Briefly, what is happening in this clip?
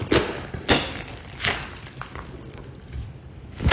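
Glossy slime mixed with small beads being kneaded, pressed and stretched by hand.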